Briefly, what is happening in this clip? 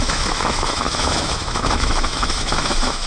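Mountain bike tyres rolling through dry fallen leaves on a descent: a continuous rustle with many small clicks, and wind rumbling on the microphone underneath.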